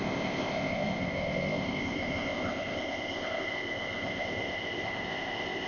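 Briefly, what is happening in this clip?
JR Kyushu 885 series six-car electric express train departing: steady rolling rumble with high ringing squeal from the wheels. Lower whining tones rise in pitch as it gathers speed.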